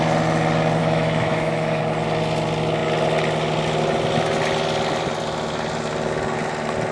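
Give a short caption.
Grumman AA-1C light aircraft with a 125-horsepower piston engine, its engine and propeller droning as it passes overhead and climbs away.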